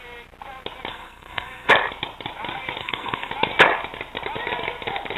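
Two sharp paintball marker shots about two seconds apart, with light rustling and small ticks in the undergrowth between them.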